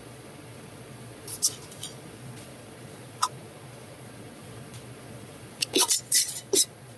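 Metal canning lids and screw bands clicking against glass jars a few times, then a quick run of scraping clicks about six seconds in as a screw band is twisted onto a glass jar of lard. A low steady hum sits underneath.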